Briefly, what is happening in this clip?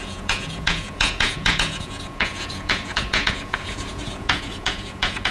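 Chalk writing on a blackboard: quick runs of sharp taps and scratches as letters are formed, with short pauses between words.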